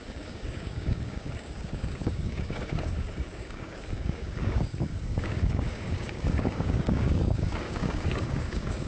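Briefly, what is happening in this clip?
Mountain bike ridden down a rough trail: steady tyre rumble over the ground, frequent knocks and rattles from the bike, and wind buffeting the microphone.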